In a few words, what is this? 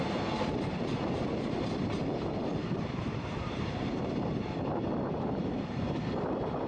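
freight train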